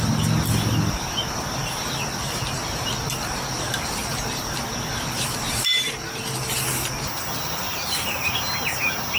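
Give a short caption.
Birds chirping and calling in many short, scattered notes over a steady high hum.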